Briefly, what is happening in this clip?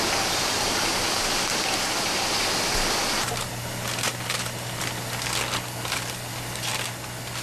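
Tteokbokki cooking on a hot iron griddle: a steady sizzling hiss.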